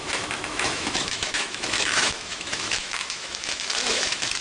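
White packing wrap crinkling and rustling as it is pulled and unwound from a ball-jointed doll's head, with small clicks and scrapes of handling.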